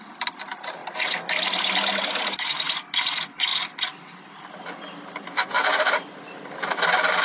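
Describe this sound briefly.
Woodworking on a teak walking-stick handle: scattered knocks and short scraping sounds.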